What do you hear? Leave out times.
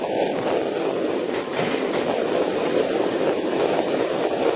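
Steady rushing noise of wind, waves and spray on the deck of a pole-and-line fishing boat in a rough sea, with a couple of faint sharp knocks.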